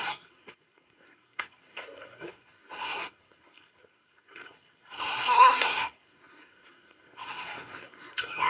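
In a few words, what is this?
goat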